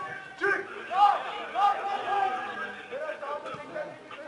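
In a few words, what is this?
voices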